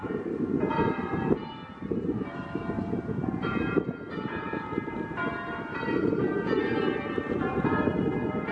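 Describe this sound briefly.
Church bells ringing continuously, with struck notes one after another, over a steady low rumbling noise.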